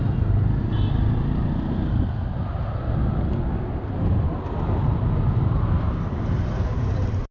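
Steady road traffic noise on a busy city street, with auto-rickshaw and car engines running and passing. The sound cuts out completely for a moment near the end.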